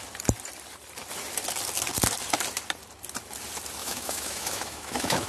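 Close rustling of leafy branches, with twigs crackling and snapping as they are pushed aside and handled with a blade. Two sharper cracks come about half a second in and a little after two seconds.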